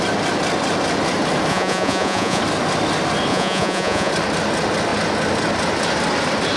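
A moving train: a steady, loud rumble and rattle of wheels on the rails.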